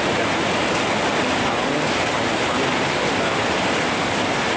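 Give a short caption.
Heavy rain falling hard and steadily, an even hiss that does not change.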